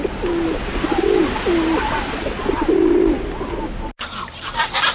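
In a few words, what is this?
pigeon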